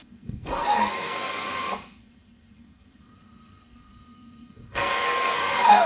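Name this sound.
electric motor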